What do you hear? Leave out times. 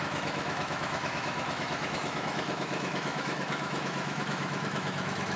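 A 2014 Triumph Thunderbird LT's 1700 cc parallel-twin engine.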